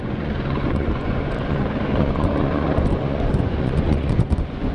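Engine noise, a continuous low rumble from a vehicle or aircraft that is not in view.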